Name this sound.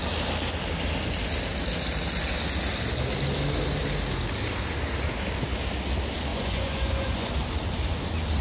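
fountain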